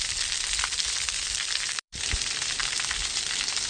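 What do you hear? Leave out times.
Fountain water jets splashing down onto wet stone paving: a steady spatter of falling water, like rain on a hard surface, with two brief dropouts.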